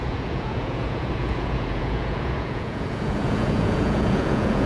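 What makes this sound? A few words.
bus engine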